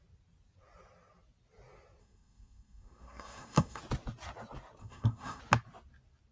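A person bouncing on a trampoline mat and jumping into a pit of foam cubes: a burst of thuds and rustling clatter from about three seconds in, with the two loudest thuds about two seconds apart, then a few small knocks. Before it, faint breathy sounds.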